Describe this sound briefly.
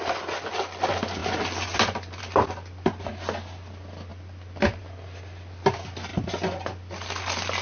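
Packaging being crinkled and rustled as it is unwrapped.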